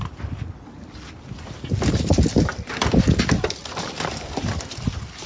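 Irregular thumps and rustling from a plush toy and a handheld phone being moved about, starting about one and a half seconds in, a few knocks a second.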